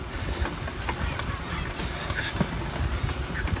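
Wind rumbling steadily on the microphone of a handheld camera during a tricycle ride, with a few faint clicks and rattles.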